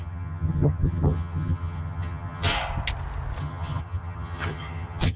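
Airsoft gunfire in a skirmish: heavy low thumps and rustling of movement, a short swish about two and a half seconds in, then two sharp shots in quick succession near the end.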